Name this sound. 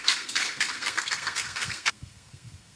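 applause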